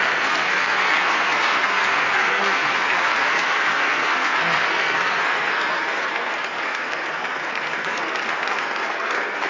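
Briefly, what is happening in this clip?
A large audience giving a standing ovation.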